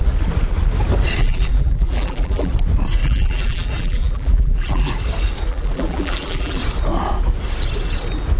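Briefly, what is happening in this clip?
Wind buffeting the microphone on an open boat, a constant low rumble, with gusts of hiss and water against the hull coming and going.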